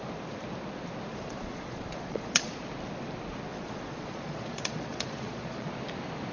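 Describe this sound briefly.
Bull moose browsing on birch twigs and bark: a few sharp snaps and cracks of twigs.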